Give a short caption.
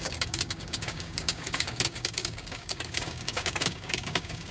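Heavy storm precipitation pelting the car's roof and windshield, a dense, unbroken patter of sharp hits heard from inside the cabin, over the low rumble of the car moving.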